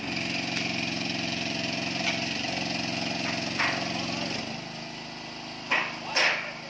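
A small engine running steadily, falling away about five seconds in. Near the end come three short, sharp noises.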